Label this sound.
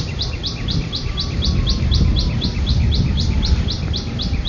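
bird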